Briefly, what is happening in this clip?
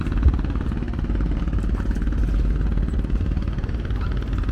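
An engine running steadily: a low, even rumble with a fast throb.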